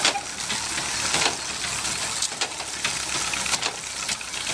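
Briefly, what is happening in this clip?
Tractor engine running under load as a pull-type small square baler works, its plunger and drive mechanism giving a steady run of knocks and clatter.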